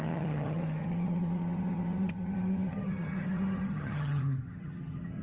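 MINI's engine heard from inside the cabin as the car launches from a standing start at the flag: revs climb and hold high, with a brief click about two seconds in, then drop sharply about four seconds in and climb again.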